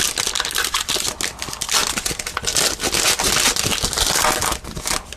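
Shiny trading-card pack wrapper crinkling and tearing as gloved hands rip it open, in quick irregular crackles. Sharper rips come about two seconds in and again near four and a half seconds.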